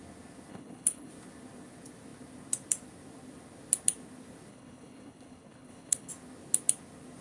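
Computer mouse clicking against quiet room tone: a single click, then four quick double clicks spread over the following seconds.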